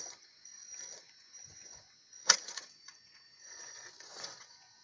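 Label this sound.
RC car motor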